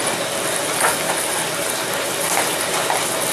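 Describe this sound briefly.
Thin plastic covering film rustling and crinkling as hands stretch it tight over a light wooden frame, with a handful of short sharp clicks scattered through.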